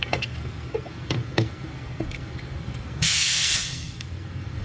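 Small clicks and taps of parts being handled at a motorcycle engine's clutch cover. About three seconds in comes a loud hiss of pressurised spray, lasting just over half a second and cutting off sharply.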